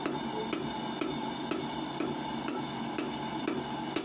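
Hand hammer striking red-hot rebar on a steel anvil, a steady rhythm of about two metallic blows a second, each with a bright ring.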